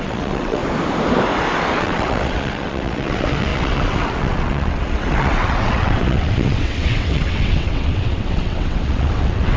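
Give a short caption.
Gale-force wind buffeting the microphone with a heavy low rumble, over sea surf washing on a rocky shore, rising in several surges as waves break.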